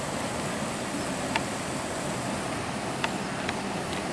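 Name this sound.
ambient noise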